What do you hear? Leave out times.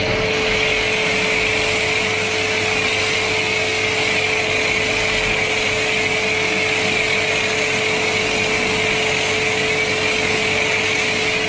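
Kärcher electric pressure washer running with the trigger held, a steady motor hum under the loud hiss of a snow foam lance spraying foam.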